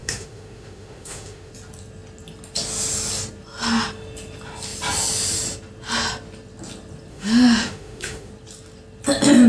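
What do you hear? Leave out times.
Close-miked mukbang eating sounds from spicy chow mein.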